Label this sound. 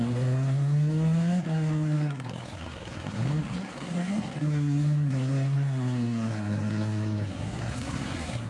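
truck engine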